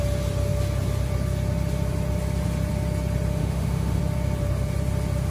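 Tractor engine running steadily at an even speed, with a thin steady whine over it.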